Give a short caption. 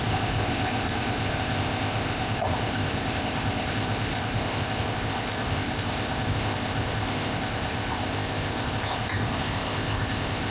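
Instant noodles and greens are placed into a ceramic bowl of soup over a steady appliance hum with a faint high whine.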